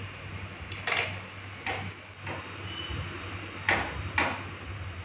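A handful of light clicks and taps, about five, from a knife and kitchenware being handled on a plastic tray while a chum chum is cut open for stuffing, over a steady low hum.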